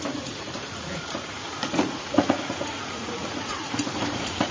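Pakoras deep-frying in hot oil in a kadai, a steady sizzle, with several light metallic knocks and clatters as a wire skimmer is moved through the oil and against the pan.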